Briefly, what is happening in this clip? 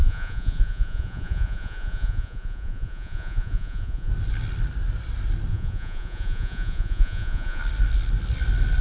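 Radio-controlled model helicopter flying overhead, its rotor and motor giving a steady high whine that wavers slightly in pitch, over the rumble of wind on the microphone.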